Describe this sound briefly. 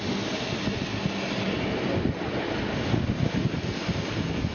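Blackpool heritage tram running along the promenade track: a steady rumble of wheels on rail and the car's running gear, with wind buffeting the microphone.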